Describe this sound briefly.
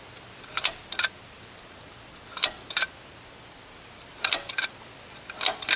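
Hot glue gun trigger clicking.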